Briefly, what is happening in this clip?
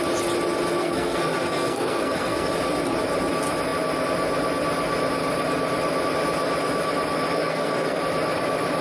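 Metal lathe running while a parting tool cuts off a 7 mm section of bush under coolant: a steady machine hum.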